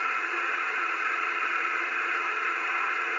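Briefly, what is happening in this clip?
Steady static hiss from a Cobra 2000 GTL Supersnake CB radio's speaker, receiving on lower sideband between transmissions, with faint warbling underneath.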